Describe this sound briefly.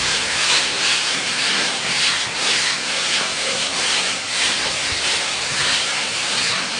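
Hand trowels scraping and rubbing wet cement-sand render against a brick wall as it is spread and smoothed.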